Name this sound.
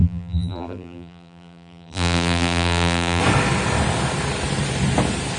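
pressure washer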